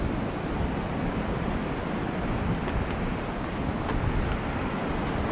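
Steady rushing of the Linville River's flowing water, an even wash of noise with no distinct events.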